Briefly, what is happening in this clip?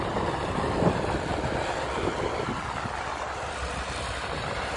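Caterpillar excavator's diesel engine running under working load as it digs and swings, its pitch rising and falling with the throttle.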